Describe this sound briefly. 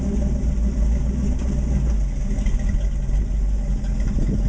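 Corvette 283 small-block V8 running through twin tailpipes, a steady low exhaust rumble as the roadster pulls slowly away.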